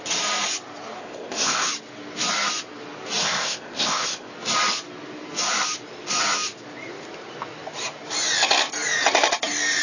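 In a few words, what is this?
power drill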